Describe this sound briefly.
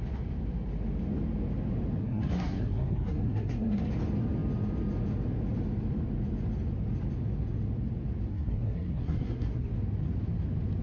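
Airbus A320-200 rolling on the runway after landing, heard from a cabin seat over the wing.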